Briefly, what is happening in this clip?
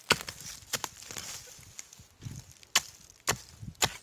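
A pick digging into stony soil.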